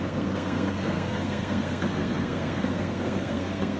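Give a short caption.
Kubota DC70 rice combine harvester running steadily under load while cutting and threshing rice: a continuous engine drone with a low hum and the rattle of the cutting and threshing machinery over it.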